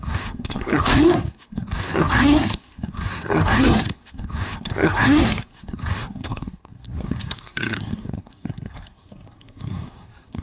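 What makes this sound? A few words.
animal roar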